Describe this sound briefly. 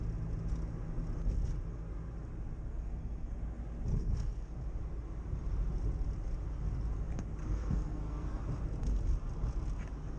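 A car's engine and tyre noise heard from inside the cabin while driving, a steady low hum.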